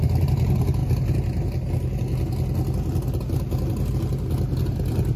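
Methanol-fuelled 540-cubic-inch Steve Morris twin-turbo big-block V8 idling steadily at around 1,200 rpm.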